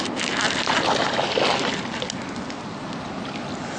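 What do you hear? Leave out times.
A small hooked fish splashing at the water's surface as it is reeled in to the bank.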